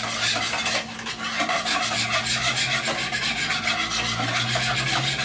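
A spoon stirring cold gazpacho in a large plastic tub (Tupperware), scraping against the sides in a quick, even run of strokes about three a second, mixing in salt and pepper.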